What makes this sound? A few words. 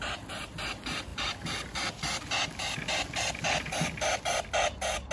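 steam waggon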